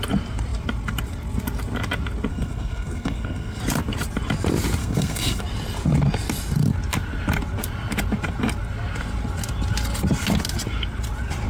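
Scattered light plastic clicks and knocks from a Mercedes GLC300's footwell trim and a sensor's wiring connector being handled and plugged in beneath the dashboard, over a steady low hum.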